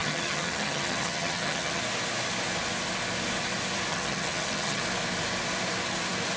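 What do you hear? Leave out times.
Chevrolet Silverado 1500's engine idling steadily, heard from under the truck.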